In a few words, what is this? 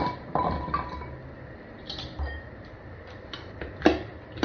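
food chopper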